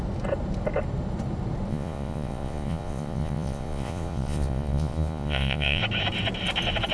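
Steady low rumble of a car driving slowly over a snow-covered road, heard from inside the cabin. About five and a half seconds in, a harsh high hiss joins it and keeps going.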